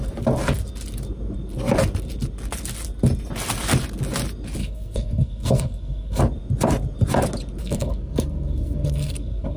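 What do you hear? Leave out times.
Food-preparation handling sounds.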